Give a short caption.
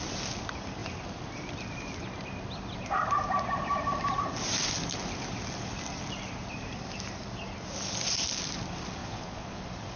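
Outdoor ambience.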